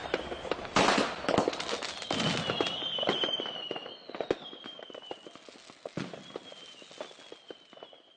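Fireworks going off: a loud bang about half a second in, then many crackles and pops, with a thin high whistle sliding slowly downward. It fades away toward the end.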